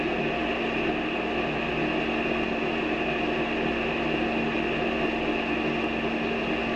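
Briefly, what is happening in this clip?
Countertop blender running at a steady speed, puréeing whole guavas with milk.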